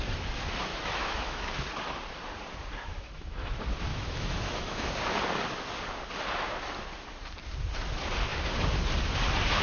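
Wind buffeting the microphone on a fast ski descent, with skis hissing and scraping over chopped-up snow in swells that rise and fade with each turn.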